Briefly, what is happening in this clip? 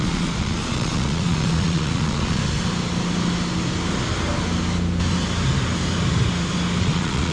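High-pressure wash wand at a self-service car wash spraying water onto a car: a loud, steady hiss of spray over a steady low hum.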